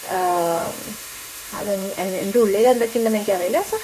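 Sliced onions and ground spices frying in a pot, a steady faint sizzle underneath talking.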